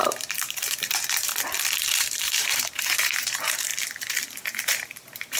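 Crinkling of a snack bar's wrapper as it is worked open by hand around a chocolate-filled wafer bar: irregular crackles that thin out near the end.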